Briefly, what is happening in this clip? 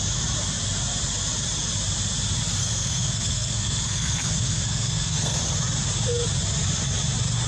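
Steady drone of insects in surrounding forest with a low rumble underneath.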